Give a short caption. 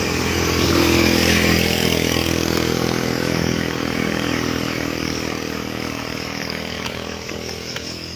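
Motor vehicles passing close on a road, one after another.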